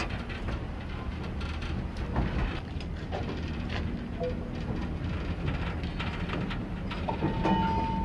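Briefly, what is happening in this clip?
Freight train of loaded flatcars rolling past, wheels clattering and knocking irregularly over the rails under a steady low rumble.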